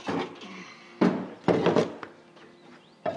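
A handful of knocks and clanks of metal tools and gear being shifted about in a pickup truck's bed, the loudest about a second in.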